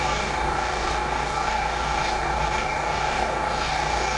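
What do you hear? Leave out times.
A small air compressor runs steadily with a constant hum, under short, irregular bursts of hiss as an airbrush sprays paint.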